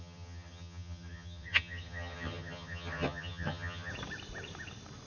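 A bird sings a quick run of short repeated chirps, about four a second, over faint outdoor background noise. A single sharp click comes about two seconds in, and two dull thumps follow a second or so later.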